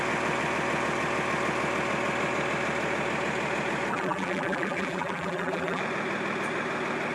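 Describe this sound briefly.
Truck engine idling steadily while it powers the hydraulic boat trailer.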